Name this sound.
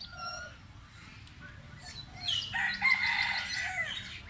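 bird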